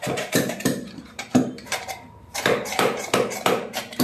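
A quick, irregular run of knocks and clatter, roughly three or four a second.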